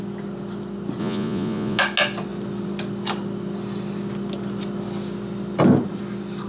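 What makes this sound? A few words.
espresso machine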